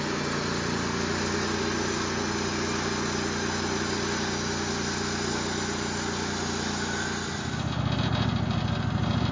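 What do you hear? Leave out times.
Wood-Mizer LX150 portable bandsaw mill running, its engine driving the band blade through a red oak log.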